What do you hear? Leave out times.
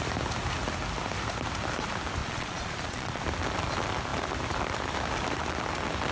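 Heavy rain falling steadily on a wet street, with close drops ticking on an umbrella overhead.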